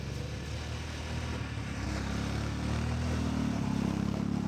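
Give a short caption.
The 200cc engine of a mini snowmobile running under throttle.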